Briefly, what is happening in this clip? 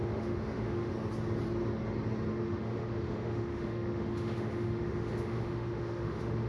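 A steady machine hum: a low drone with a few fainter held tones over a soft hiss.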